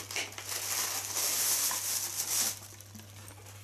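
Plastic packaging rustling and crinkling as it is handled, dying down a little under three seconds in.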